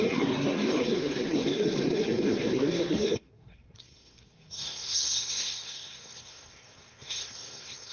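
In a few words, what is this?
furnace burner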